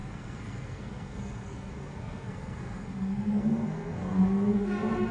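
Low traffic and road noise heard inside a moving electric car's cabin. About halfway in, a nearby car's engine note comes in: a low drone that wavers up and down and is loudest near the end.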